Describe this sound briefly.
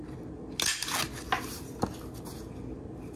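Handheld single-hole paper punch snapping through cardstock.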